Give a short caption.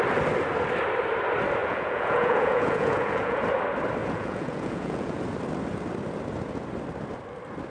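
Four-engine Airbus A340 jet landing.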